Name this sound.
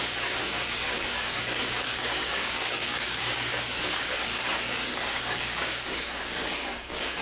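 electrical apparatus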